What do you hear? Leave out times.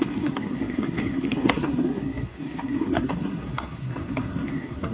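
OO gauge model train running through a station: the model locomotive's motor whirring, with the wheels of the locomotive and coaches clicking over rail joints and pointwork. It grows louder as the train passes.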